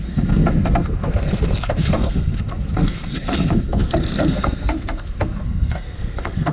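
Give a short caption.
Water splashing and lapping at a kayak's hull as it is paddled, with many small irregular splashes and drips over a steady low rumble of wind on the microphone.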